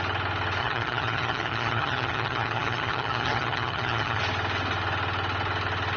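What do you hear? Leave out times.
Green-and-yellow John Deere tractor's diesel engine idling steadily.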